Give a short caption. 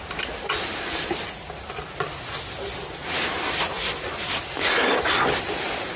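A flat metal tool scraping in the groove of a chainsaw guide bar, with light metallic clinks as the bar is handled.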